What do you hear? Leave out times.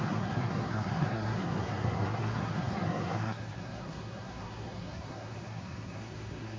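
An engine idling steadily with a low, even hum.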